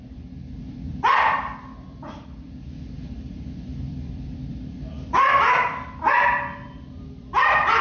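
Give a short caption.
Papillon barking.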